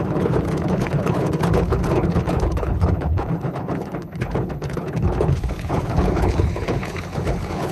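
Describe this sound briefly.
Heavy monsoon rain pattering on a car's windshield and roof, heard from inside the car.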